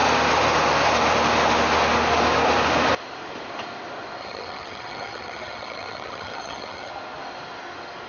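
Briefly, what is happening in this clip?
Kanto Railway Joso Line diesel railcar passing close by, its engine running and its wheels running over the rails.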